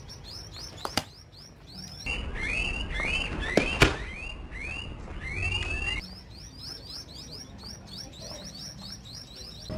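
Homemade pop-pop cracker of match heads and gravel wrapped in tissue paper, thrown against a concrete wall and going off: a sharp crack about a second in, then a louder bang about three and a half seconds in. Rapid, evenly repeated chirping runs underneath throughout.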